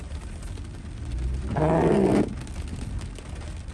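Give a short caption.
Car windshield wipers sweeping across a rain-wet windshield on an intermittent setting.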